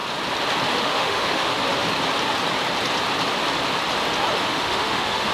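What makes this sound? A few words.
rain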